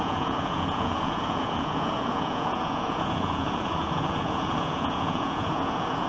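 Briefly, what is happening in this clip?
Vintage brass gasoline blowtorch burning, a steady loud rushing.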